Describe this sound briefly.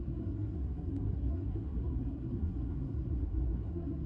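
Boeing 737 MAX 8 cabin noise on final approach, heard from inside the cabin: a steady low rumble of airflow and its CFM LEAP-1B engines, with a constant hum and a fainter higher tone that shifts slightly in pitch.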